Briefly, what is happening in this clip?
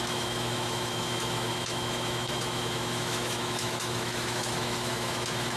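Skutt Prodigy electric potter's wheel running at a steady speed, a constant motor hum, with a few faint sharp clicks.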